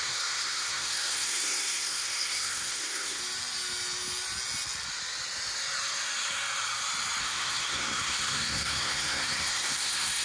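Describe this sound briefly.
Corded angle grinder cutting through the steel wires of a hog panel. The motor's whine sags in pitch as the wheel bites and recovers between cuts.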